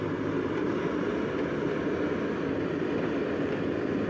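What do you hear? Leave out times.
JCB 3DX backhoe loader's diesel engine running steadily under load while the backhoe arm digs soil, with a few faint knocks from the bucket and linkage.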